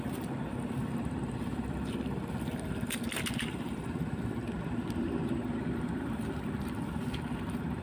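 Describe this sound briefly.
Steady low mechanical hum of a motor.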